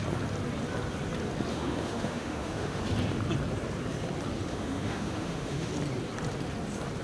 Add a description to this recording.
Pedestrians on the Binnenhof. Movers working in the background. Binaural recording.